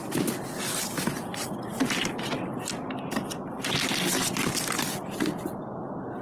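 A small pet rodent moving about its cage: rustling and crinkling with scattered sharp clicks and crackles, busiest a little past the middle.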